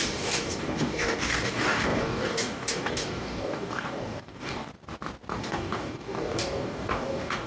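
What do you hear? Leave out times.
Hand and forearm sliding over the paper cover sheet of a diamond painting canvas: soft, repeated rustling swishes, with scattered small clicks and crinkles.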